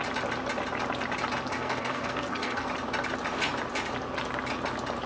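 Pot-roast braising sauce simmering in the pan, a steady bubbling crackle of small pops, with one sharper click about three and a half seconds in.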